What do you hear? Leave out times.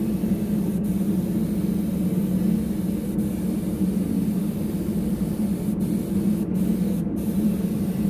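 Air-fed gravity-cup spray gun hissing as it sprays paint.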